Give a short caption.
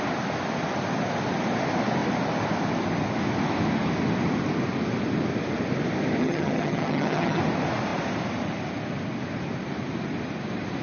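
Ocean surf.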